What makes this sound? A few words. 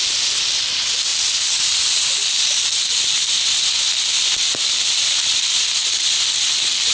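sizzling meat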